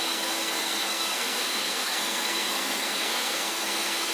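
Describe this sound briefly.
A 3200 W three-motor 80-litre commercial wet-and-dry vacuum cleaner running steadily, with a hum and a high whine, while its floor nozzle sucks up water from a concrete floor.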